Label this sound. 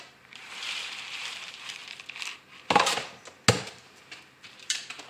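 feed pellets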